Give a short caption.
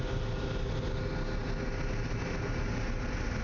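John Deere 9750STS combine running steadily under load while harvesting corn, heard from inside the cab: the engine and threshing machinery make a constant dense drone with a few faint steady tones on top.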